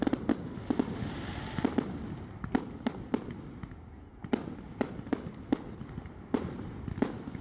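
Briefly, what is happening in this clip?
Aerial fireworks going off: many sharp bangs and pops from shells bursting overhead, coming irregularly and often in quick clusters, with a couple of short lulls.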